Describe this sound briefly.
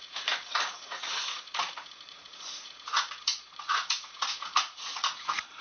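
A dog working a Nina Ottosson plastic treat puzzle: hard plastic lids and the plastic board knocking and clattering in quick, irregular clicks as it noses and paws at the pieces to get at the treats.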